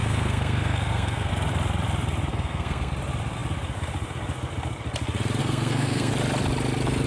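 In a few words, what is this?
motor scooter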